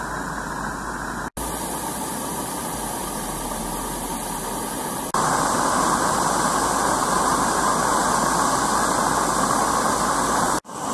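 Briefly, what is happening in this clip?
Steady hiss of a Regner Konrad gas-fired live-steam garden-railway locomotive standing in steam.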